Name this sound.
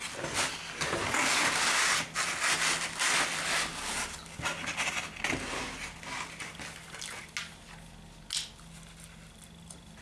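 packaging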